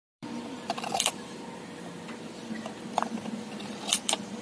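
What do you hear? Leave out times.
A kitchen knife cutting ripe star fruit over a tray to free the seeds: sharp irregular clicks and taps from the blade and fruit against the tray, about eight of them, over a low steady hum.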